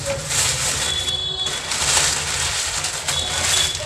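Plastic bag rustling and crinkling as it is handled, swelling and fading several times.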